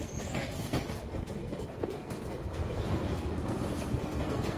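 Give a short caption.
A moving passenger train running on the rails, heard from inside the coach: a steady loud rumble of wheels on track with occasional clacks over the rail joints.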